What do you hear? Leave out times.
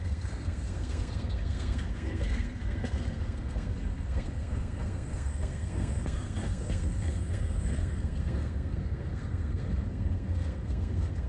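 Freight cars of a mixed freight train rolling past at speed: a steady low rumble of steel wheels on the rails with clatter from the passing tank car, boxcars and flatcars.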